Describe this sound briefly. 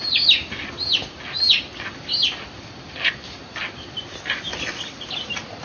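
Young chickens peeping over and over while held in the hand.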